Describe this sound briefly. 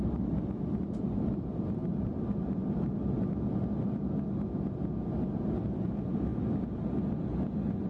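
Steady cabin noise of a jet airliner descending on approach, heard from a window seat: a low engine drone and airflow rush, with a faint steady whine over it.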